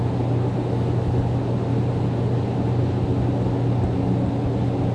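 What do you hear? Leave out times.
Mexico City Metro NM-79 rubber-tyred train heard from inside the car while running: an even rumble with a strong, steady low hum.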